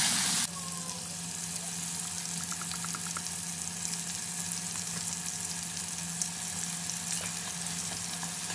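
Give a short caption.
Chopped tomatoes tipped into hot oil in a nonstick wok, sizzling loudly while a spatula stirs with many small clicks and scrapes.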